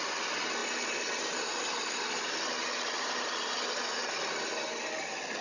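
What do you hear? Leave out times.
Battery-powered electric winch on a car trailer running steadily, its motor and gears pulling a car up the ramps.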